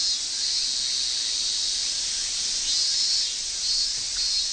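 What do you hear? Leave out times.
A steady chorus of cicadas buzzing in high, pulsing waves from the surrounding summer woods.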